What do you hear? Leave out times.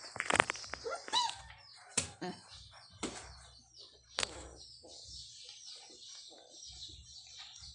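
Two puppies play-fighting on a tiled floor, with scattered sharp knocks and scuffles.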